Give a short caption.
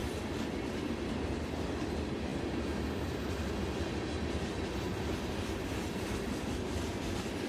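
Loaded freight train rolling along the track: a steady rumble of wheels on rail with clickety-clack.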